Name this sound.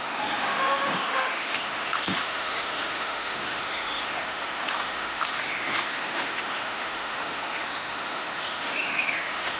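insect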